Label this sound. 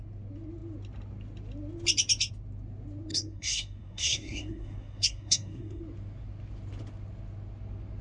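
lovebird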